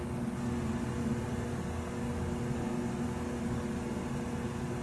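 Steady room tone: a fan running with an even hiss and a constant low hum.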